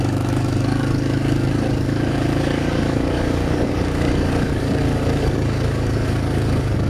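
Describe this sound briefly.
ATV (quad) engine running at an even, steady speed while the machine is ridden along.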